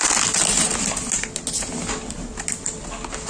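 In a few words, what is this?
booster pack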